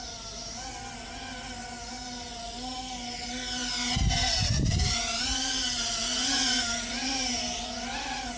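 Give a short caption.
GEPRC Phantom toothpick quadcopter's brushless motors and propellers whining, the pitch wavering up and down as the throttle changes.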